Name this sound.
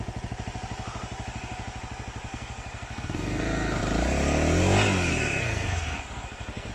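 motorcycle engine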